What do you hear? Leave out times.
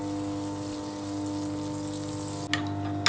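Butter sizzling in a stainless steel skillet as the pan is tilted and swirled, with a few sharp metallic clinks.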